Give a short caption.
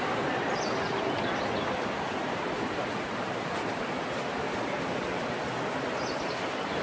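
Steady, even outdoor hiss of street ambience.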